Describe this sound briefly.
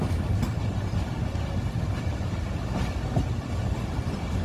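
Passenger train running at speed, heard from beside its coaches: a steady rumble of the running gear with wheels clacking irregularly over rail joints.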